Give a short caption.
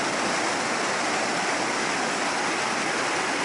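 White water of a waterfall cascade pouring into a stream pool, a loud, steady rush of water close to the microphone.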